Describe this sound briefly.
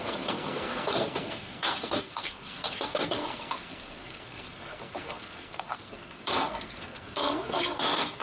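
Metal ladle clanking and scraping against a wok as egg fried rice is stir-fried, the rice sizzling underneath.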